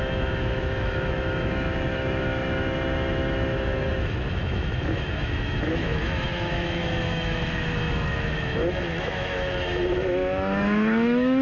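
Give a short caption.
Yamaha RD350 two-stroke parallel-twin, newly fitted with CNC-machined performance cylinder heads, accelerating through the gears. Its pitch climbs and drops at each shift, holds a steady note while cruising.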